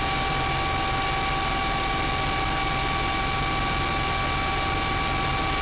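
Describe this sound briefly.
Aircraft engines heard from inside the cabin as the plane moves along the runway: a loud, steady drone with several high whining tones held at constant pitch.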